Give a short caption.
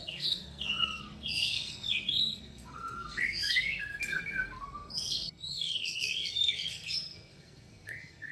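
Songbirds singing and chirping almost without pause, in quick runs of rapidly repeated notes, some stepping down in pitch, and short trills.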